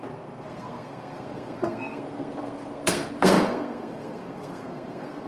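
A door being opened: two sharp clacks about half a second apart, a latch and the door coming free, a little past halfway through, over a steady low room hum.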